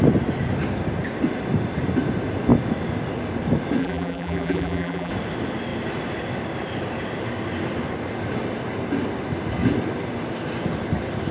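Long-distance passenger train coaches rolling slowly past: a steady rumble with irregular knocks as the wheels cross rail joints and points, and a few brief faint squeals.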